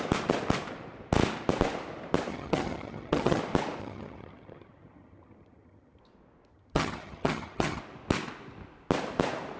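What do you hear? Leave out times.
Pyroland Hair Force One firework battery firing a long string of shots that burst into gold glitter, each bang fading out behind it. The shots come in three volleys.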